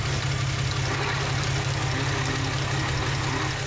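Jeep engine running, heard from inside the cab; its low note steps up at the start and then holds steady.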